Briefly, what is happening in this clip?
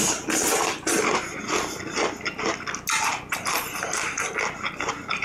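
Close-miked chewing and biting of crispy fried chicken in spicy sauce, with irregular crunches all through.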